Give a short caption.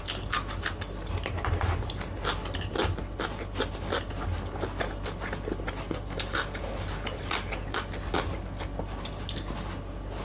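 Close-miked eating sounds: irregular chewing and lip-smacking on rice and side dishes, with wooden chopsticks clicking against wooden bowls.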